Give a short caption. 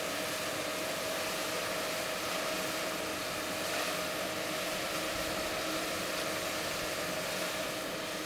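Kershaw tie crane running steadily while its grapple arm works over the track.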